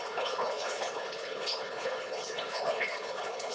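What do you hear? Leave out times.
A tap running a steady stream into a sink basin while hands scoop and splash the water to rinse the face.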